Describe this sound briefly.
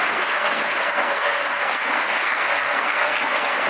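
Large stadium crowd applauding: a dense, steady wash of clapping.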